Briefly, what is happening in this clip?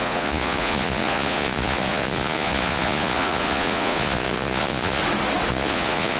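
Several swimmers racing in a pool, their strokes splashing as a steady rushing wash of water noise.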